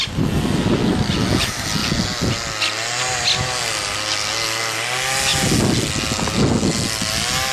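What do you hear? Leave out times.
A light propeller aircraft's engine droning as it flies over.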